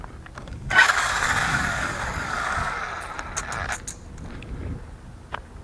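Traxxas Slash 4x4 RC truck with a Castle 2200 kV brushless motor on 6S, rolling for about three seconds: a rushing scrape of the tyres with a motor whine that falls as the truck slows, then a few light clicks.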